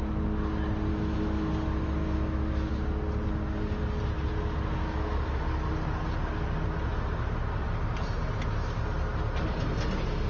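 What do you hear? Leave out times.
Heavy wrecker's diesel engine running steadily.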